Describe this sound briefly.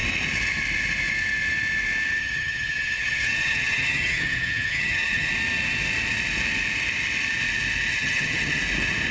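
Zipline trolley pulleys running fast along the steel cable: a steady, loud, high whine over rushing wind on the microphone.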